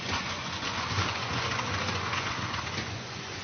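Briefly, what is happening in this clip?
Battery-powered Plarail toy trains running steadily on plastic track.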